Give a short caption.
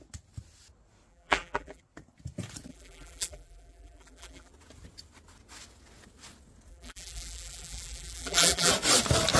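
Firewood being chopped and split on a wooden chopping block: a series of sharp knocks and cracks.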